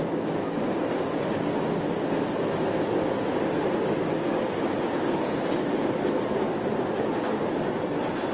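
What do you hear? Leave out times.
NSW 45 class diesel-electric locomotive 4520, with its ALCO V12 diesel engine running, passes along the platform hauling heritage passenger carriages.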